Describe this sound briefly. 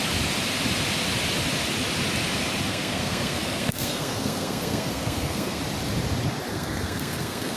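Steady rushing of a tall waterfall plunging into mist, an even, unbroken wash of water noise.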